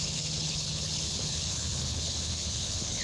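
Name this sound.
insects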